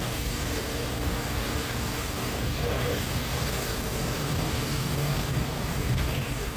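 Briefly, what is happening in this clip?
Makino A-55 CNC horizontal machining center running: a steady mechanical hum with several held tones and hiss.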